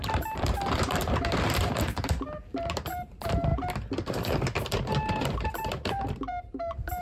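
Plastic bag of dry cat food crinkling and rustling as a hand grabs and lifts it, in two spells of about two seconds each.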